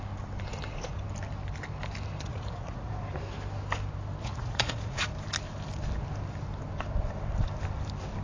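Dog licking and chewing treats out of a wooden Dog Turbo puzzle toy, her nose and paw working its pegs, with a few sharp clicks and knocks about halfway through.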